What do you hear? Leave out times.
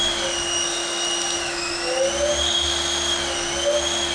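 Haas ST-10 CNC lathe running a turning pass under coolant: a steady high-pitched spindle whine over a hiss, its pitch dipping and rising a little as the cut goes on.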